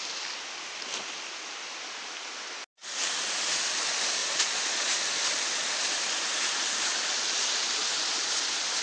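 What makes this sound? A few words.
stream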